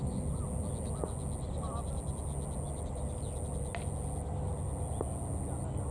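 Outdoor ambience: a steady, high-pitched insect drone with brief dips every second or two, over a low rumble. A few sharp clicks sound about 1.1, 3.5 and 5.1 seconds in, with faint distant voices.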